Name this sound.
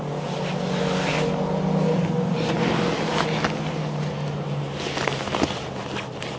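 vehicle engine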